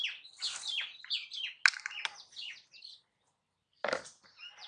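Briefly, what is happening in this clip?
Small birds chirping busily in quick, falling notes.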